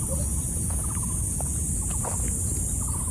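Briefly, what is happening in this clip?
Steady high-pitched chorus of insects, with scattered footsteps on the trail and a low rumble on the microphone.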